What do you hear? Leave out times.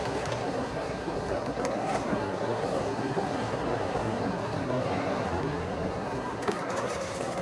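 Steady low outdoor street background noise, with faint rustling and a few small clicks from clothing and a cloth bag being handled close by.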